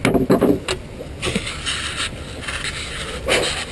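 A sharp click about a quarter second in and a few lighter clicks after it, then stretches of rustling and crunching, as of a hunter moving over dry crop stubble.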